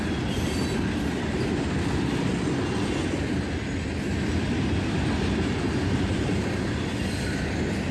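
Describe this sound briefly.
Freight train rolling past close by.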